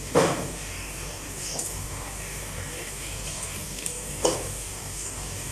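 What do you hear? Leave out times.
Vadagam seasoning frying in hot oil in a clay pot: a faint steady sizzle.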